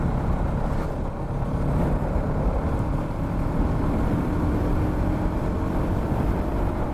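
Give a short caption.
Bajaj Pulsar NS200's single-cylinder engine running under way, over a heavy low rumble of wind and road noise.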